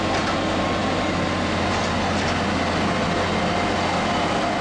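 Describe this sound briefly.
Plasser & Theurer multiple tie tamper working on the track.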